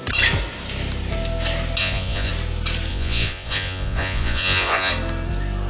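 Whole spices (cumin seeds, dried red chilli, bay leaves) sizzling in hot oil in a non-stick wok while a spatula stirs them, its strokes scraping across the pan several times, the longest one a little before the end.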